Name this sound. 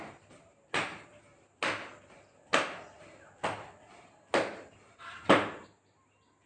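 person exercising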